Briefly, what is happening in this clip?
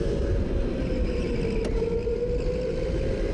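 Electric go-kart motor whining at speed.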